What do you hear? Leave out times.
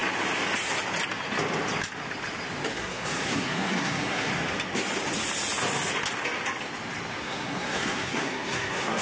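Coupler machining machinery running: a steady metallic clatter and whir.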